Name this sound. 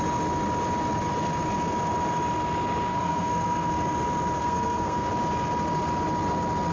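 engine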